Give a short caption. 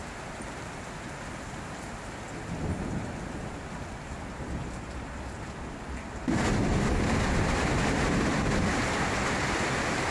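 Hail and rain pelting down steadily.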